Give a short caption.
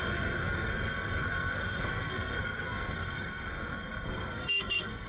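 A vehicle driving in traffic.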